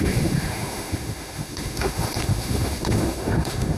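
Beach paddleball rally: a small ball struck back and forth with hard paddles, four sharp clacks with a short ring, about two-thirds of a second apart, starting a little under two seconds in. Low wind rumble on the microphone runs underneath.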